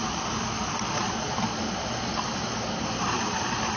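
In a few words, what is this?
background noise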